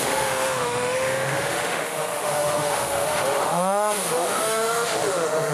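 Several rear-wheel-drive folkrace cars racing together, their engines revving at overlapping pitches that rise and fall as the drivers accelerate and lift. About three and a half seconds in there is a short dip in engine pitch, then a climb back up.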